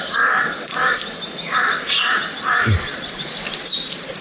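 A bird calling in a run of short, repeated notes, about two a second, with a brief low thump about three seconds in.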